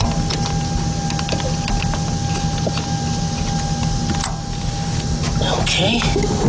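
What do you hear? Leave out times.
Hands working an ignition coil's electrical connector back into place in a car engine bay.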